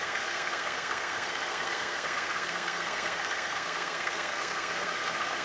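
John Deere utility tractor's diesel engine idling steadily, holding its loader raised.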